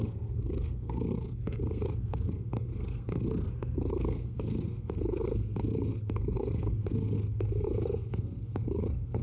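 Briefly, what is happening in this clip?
Domestic tabby cat purring steadily right against the microphone, the purr swelling and fading in a regular rhythm with each breath in and out.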